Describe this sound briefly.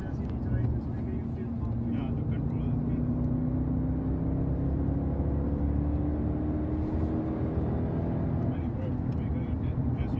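Supercharged 6.2-litre Hemi V8 of a Dodge Durango SRT Hellcat heard from inside the cabin.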